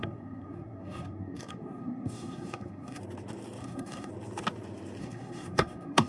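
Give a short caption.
Steady room hum with scattered desk-work handling noises: light clicks and taps and the handling of paper sheets.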